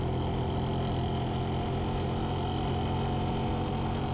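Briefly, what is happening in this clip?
Quad bike (ATV) engine running under way at a steady speed.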